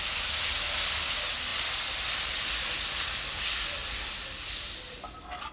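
A steady, loud hissing noise that eases off near the end, with a low hum beneath it.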